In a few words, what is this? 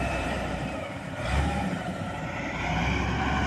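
motor grader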